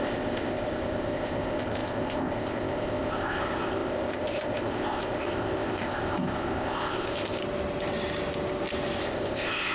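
Semi-automatic benchtop bottle labelling machine running with a steady hum, with a few sharp mechanical clicks and the rustle of a bottle being handled in and out of its rollers.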